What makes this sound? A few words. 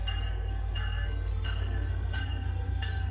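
locomotive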